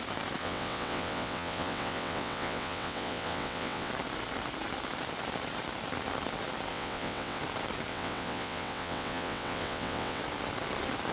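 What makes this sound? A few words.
rain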